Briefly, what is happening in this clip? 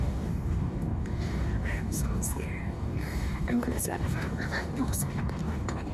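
A woman whispering close to the microphone over a steady low hum.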